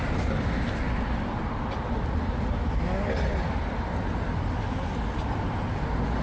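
City street ambience: a steady rumble of traffic, with faint voices of passers-by.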